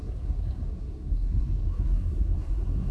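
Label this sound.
rumble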